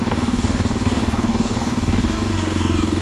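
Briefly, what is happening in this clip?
Kawasaki KLX230SM's single-cylinder four-stroke engine, fitted with a Delta Barrel4-S silencer, running under way at low speed on a rough dirt track. Its note steps up and down a few times with throttle and gear changes. Tyre and wind noise run underneath.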